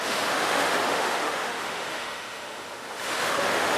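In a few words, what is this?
waves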